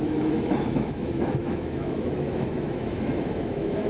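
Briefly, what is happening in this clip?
Stockholm Metro C14 train running, heard from inside the car: a steady rumble of wheels on rail with a few sharp clicks over the track.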